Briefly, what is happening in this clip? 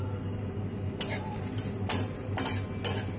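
Steel spatula stirring dried red chillies and whole spices in a dry metal kadai to roast them.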